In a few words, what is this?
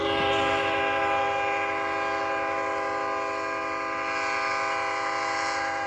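train horn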